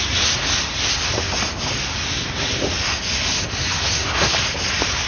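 Paper towel wiping oil over a steel fire plate (griddle plate), a rubbing swish that swells and fades with each stroke: the plate is being oiled and seasoned before grilling.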